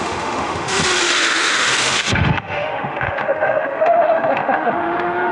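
Sur-Ron X electric dirt bike on a wet road. A loud hiss of the tyres through standing water lasts about a second and a half and cuts off, then come a couple of hard thumps as the bike bumps up onto the sidewalk. After that it rolls on more quietly with a faint steady whine.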